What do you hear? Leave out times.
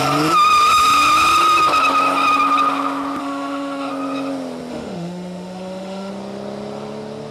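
BMW 535i's turbocharged inline-six launching hard from a standstill and accelerating away.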